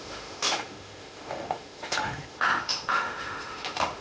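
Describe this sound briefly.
Flat metal spatula stirring and scraping a tomato-and-spice masala in a metal karahi, over a steady low sizzle of the frying masala.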